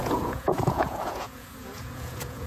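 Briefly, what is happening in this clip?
A colony of honeybees buzzing steadily over an opened hive, with bees flying close around.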